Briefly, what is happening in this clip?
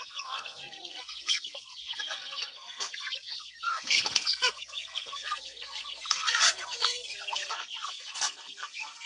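A flock of free-range chickens clucking and calling over one another in a dense, continuous, high-pitched chatter.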